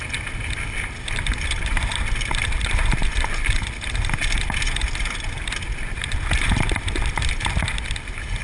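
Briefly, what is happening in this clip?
Downhill mountain bike rattling and clattering over a rough, rocky trail: frequent sharp knocks of the frame, chain and suspension over a steady low rumble of tyres on the ground.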